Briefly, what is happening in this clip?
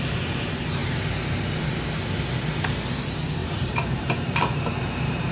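Steady fan hiss from a running fume extractor at the soldering bench.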